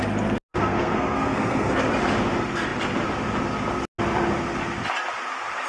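Steady street noise from a large running vehicle, a hum with several steady tones, broken twice by brief moments of total silence; its deep part fades out about five seconds in.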